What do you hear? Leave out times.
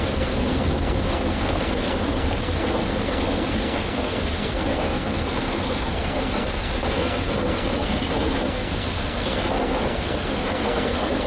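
Steady rain falling during a thunderstorm, with a low rumble of thunder underneath.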